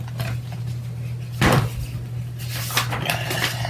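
A picture book being handled and its page turned, with one sharp knock about one and a half seconds in, over a steady low hum.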